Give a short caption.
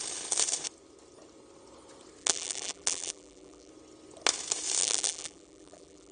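Electric arc welder laying short welds.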